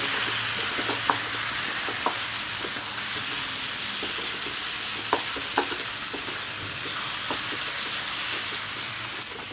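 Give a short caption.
Chicken pieces, onions and spice powders sizzling in a pan with a steady hiss.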